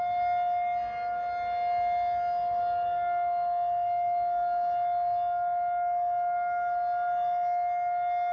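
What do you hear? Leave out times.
Federal Signal 2001-130 rotating siren sounding a steady, single-pitch alert tone during its monthly test. The tone swells and fades in loudness as the horn turns toward and away.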